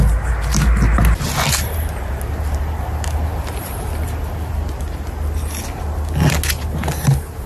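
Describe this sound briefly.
Irregular knocks and clatter of a wooden hammer handle and hand tools being handled on an old wooden workbench.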